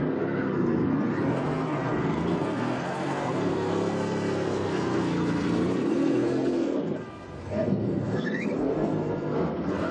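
Car engine revving hard, its pitch rising and falling, as the car does a burnout with its rear tyres spinning and smoking. The revs drop briefly about seven seconds in, and voices come in near the end.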